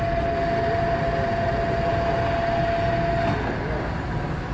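All-Fill auger filling machine running with a steady hum and a thin high tone. About three seconds in it cuts off and a faint whine falls away as the drive winds down. This fits power dropping out through the funnel safety interlock.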